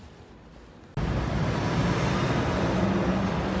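Road traffic on a city street: a steady rush and rumble of passing vehicles that starts abruptly about a second in, after a quiet moment.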